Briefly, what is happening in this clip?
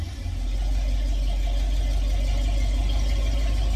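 Classic Ford pickup's engine running steadily at idle.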